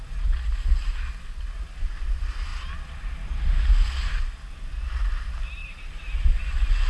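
Wind buffeting an action camera's microphone during a fast ski descent, with skis scraping and hissing on packed snow; the scraping swells and fades several times.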